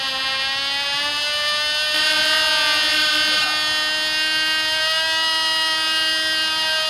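Cox TD .049 tiny two-stroke glow engine on a control-line model airplane running at high speed in flight, a steady, high buzzing whine. Its pitch dips briefly right at the start and then creeps back up.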